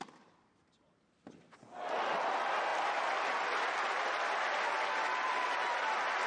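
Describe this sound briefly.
Tennis rally.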